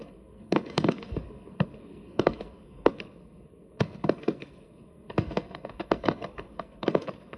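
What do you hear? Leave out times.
Fireworks display.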